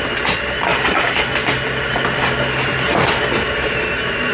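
Kitchen handling noises: a string of light clicks and knocks, the loudest about three seconds in, as a coffee press and coffee packet are handled, over a steady background hum.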